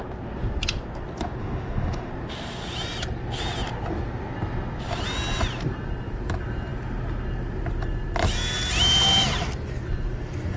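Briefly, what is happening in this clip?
Power drill driving long screws through vinyl siding in several separate bursts, its motor whine rising as it spins up, with clicks in between.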